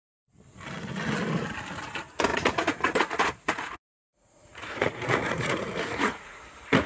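Skateboard wheels rolling on rough concrete, with a quick run of clattering knocks from the board about two and a half seconds in. After a short break the rolling resumes and ends in one sharp clack of the board near the end.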